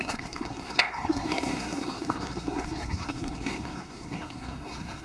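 Thick tamarind curry (vatha kuzhambu) bubbling at the boil in a pot, with a sharp click about a second in.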